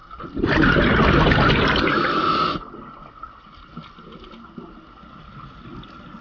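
Underwater sound through a diving camera's housing: a loud rush of water lasting about two seconds, starting about half a second in, then a quieter steady underwater hiss with a faint high steady tone.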